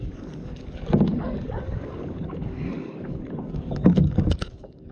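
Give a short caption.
Kayak paddle strokes in the water, with wind rumbling on the microphone.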